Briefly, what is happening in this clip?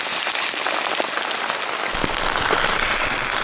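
Steady rain pattering on a tent, a dense hiss of many small drop ticks.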